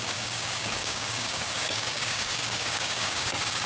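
Leafy tree branch dragged through grass and brush: a steady rustling crackle of leaves and twigs, with a few sharp snaps.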